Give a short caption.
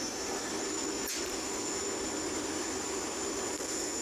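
Steady hum inside a Vande Bharat Express passenger coach.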